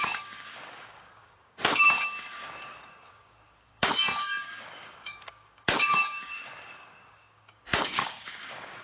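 4.2-inch Ruger Redhawk .44 Magnum revolver fired double action, five shots about two seconds apart. Each shot is followed by the ringing of the struck steel target and a long fading echo. The last shot, near the end, empties the six-shot cylinder.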